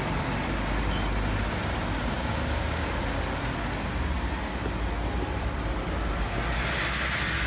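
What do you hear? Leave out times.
Busy road traffic: a steady rumble of passing buses, lorries and cars.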